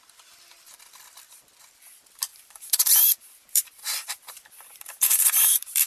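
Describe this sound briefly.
Socket ratchet clicking as bolts are undone from a brake caliper. There are two spells of quick clicks.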